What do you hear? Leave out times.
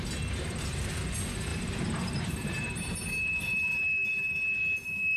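Freight cars rolling past, a boxcar and a covered hopper.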